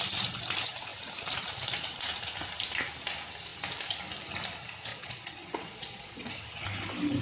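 Chopped onions sizzling as they go into hot oil in a nonstick pan, with light clicks and scrapes of a plate edge pushing them in. The sizzle is loudest at the start and gradually dies down as the onions cool the oil.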